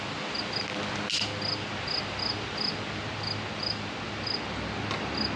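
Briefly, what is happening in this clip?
An animal chirping steadily.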